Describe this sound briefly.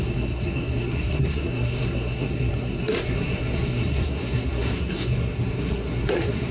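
Paintbrush loaded with thick chalk paint brushed over a wooden dresser's drawer fronts: faint swishing strokes over a steady low hum, with a few short knocks.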